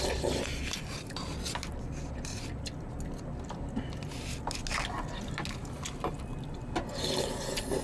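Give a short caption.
Eating sounds: metal spoons clicking and scraping in plastic tubs of pork-bone soup, with slurping and chewing now and then, over a low steady hum.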